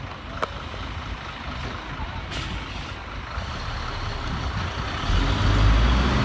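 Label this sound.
truck engine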